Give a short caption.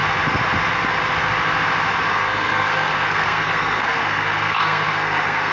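Boat travel lift's engine running steadily as it lowers a fishing boat into the water.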